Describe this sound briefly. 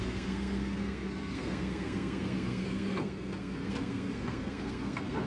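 Kobelco SK200 hydraulic excavator's diesel engine running steadily under working load as the machine digs and swings, its note strengthening and easing repeatedly.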